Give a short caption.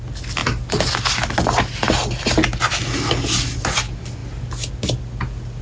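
Paper handling: a sheet of planner stickers rustling and crinkling as it is lifted off a spiral planner, with light clicks of stickers being peeled and pressed onto the page.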